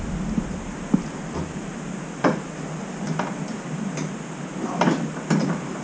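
A few faint, irregularly spaced ticks and light knocks, about six in all.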